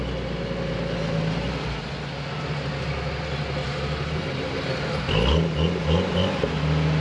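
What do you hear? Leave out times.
Lifted Jeep Cherokee XJ's engine pulling under load on a rough dirt trail, revving up and down in several bursts as the driver works the throttle over the ruts.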